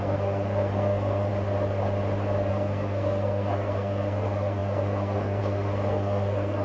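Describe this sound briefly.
Hotpoint WM63 front-loading washing machine turning its drum of laundry on the final short spin.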